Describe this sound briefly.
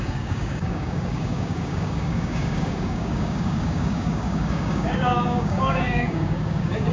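Steady low rumble of street traffic and vehicle engines.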